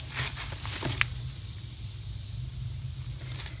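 Light rustling and crackling of straw bedding in a compost bin being moved about, in a few short bursts near the start and about a second in, over a low steady rumble.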